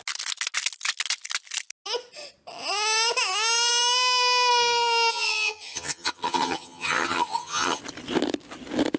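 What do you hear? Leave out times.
Ice cubes being crunched, bite after bite, in quick irregular crunches.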